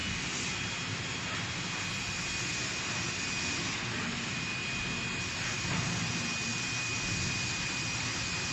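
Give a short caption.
Plastic injection moulding machine running while moulding rectangular container lids: a steady mechanical hum and hiss with a constant high whine, and a few faint knocks as it cycles.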